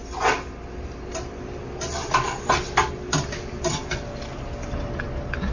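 A spoon stirring pureed peppers in a stainless steel pot, knocking and scraping against the pot's side in irregular light clicks over a faint steady hum.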